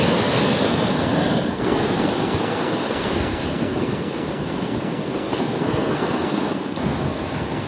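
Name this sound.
ocean waves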